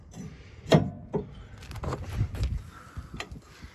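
A few sharp knocks and clicks over a low rumble, the loudest about a second in with a smaller one just after it.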